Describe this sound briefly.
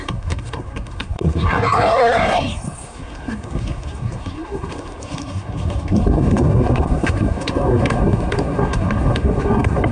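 Footsteps knocking on wooden boardwalk planks and wooden steps, an irregular run of hollow knocks.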